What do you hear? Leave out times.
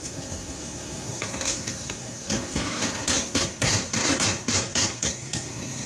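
Plastic dent-puller bridge and its star knob being handled and turned over a glue tab on a car body panel.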